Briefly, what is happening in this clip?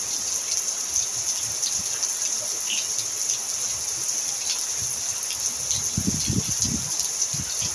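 Steady rain falling on a roof and wet paving.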